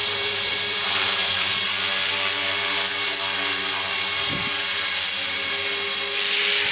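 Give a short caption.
Align T-REX 450 SE V2 electric RC helicopter spooling up.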